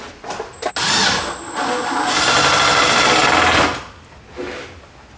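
Cordless drill driving a screw into a plywood cabinet box. After a couple of short starts it runs steadily for about three seconds, getting louder as the screw goes in, and stops a little before the end.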